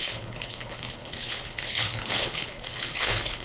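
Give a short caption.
Foil wrapper of a jumbo pack of Topps baseball cards crinkling as it is torn open by hand.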